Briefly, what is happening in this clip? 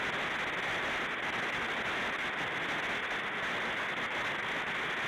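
Heavy hail falling with rain, a loud, steady hiss of countless small impacts that does not let up.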